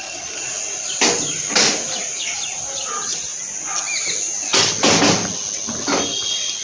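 Outdoor ambience: a steady high-pitched insect drone with a few bird chirps. Sharp knocks come twice about one and a half seconds in, then as a quick cluster of three around five seconds in; these are the loudest sounds.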